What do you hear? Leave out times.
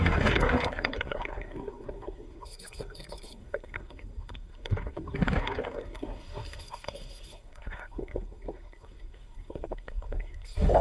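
Underwater scuba sound through a camera housing.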